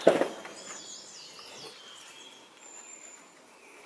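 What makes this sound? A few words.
footsteps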